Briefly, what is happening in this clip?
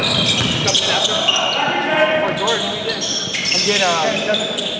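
Indoor basketball game in an echoing gym: a basketball bouncing on the hardwood floor under players' shouted calls and chatter.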